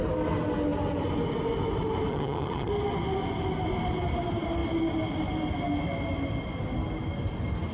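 SMRT C151B metro train braking into the platform, its traction motors whining in several tones that fall slowly in pitch, over a steady high whine; the sound eases off near the end as the train slows.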